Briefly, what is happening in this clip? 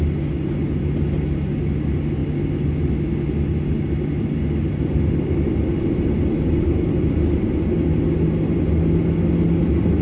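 Jet airliner's engines heard from inside the cabin.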